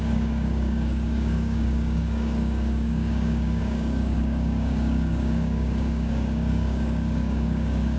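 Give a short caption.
Motorboat engine running steadily at speed, with rushing water and wind on the microphone.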